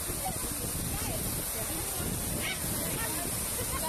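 Fountain water jets arching over a walkway and splashing down onto the path and into the water below: a steady rush of falling water, with people talking faintly in the background.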